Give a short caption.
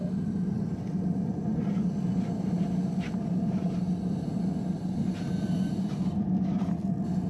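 A Green Mountain Grills Davy Crockett pellet grill running with a steady low hum, with a few brief scrapes and knocks as a wooden pizza peel slides under the pizza on the pizza stone.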